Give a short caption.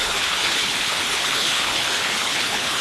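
Steady rush of the Șipote waterfall, water streaming and splashing down a partly iced-over, mossy cliff.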